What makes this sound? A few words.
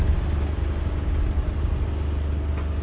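diesel engine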